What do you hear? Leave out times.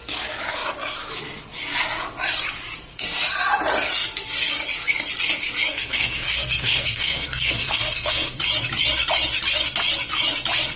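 Spatula stirring and scraping milk into a butter-and-flour roux in a metal kadhai, making white sauce.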